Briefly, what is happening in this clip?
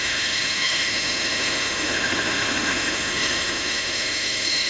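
Band saw running steadily while its blade cuts a curved outline through a thick block of wood.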